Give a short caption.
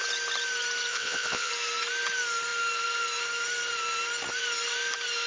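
Electric random orbital sander running on old barn-beam wood, its whine wavering in pitch as it is pressed and moved over the block, with a steady motor hum underneath.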